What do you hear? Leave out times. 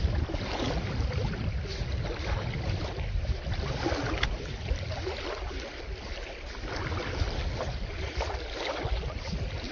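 Wind buffeting the microphone over the wash of river water.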